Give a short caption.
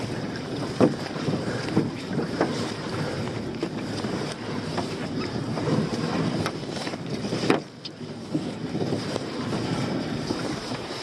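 Wet, weed-covered lobster-pot rope being hauled hand over hand into a dinghy: continuous rough rubbing and rustling with many small knocks, and wind on the microphone.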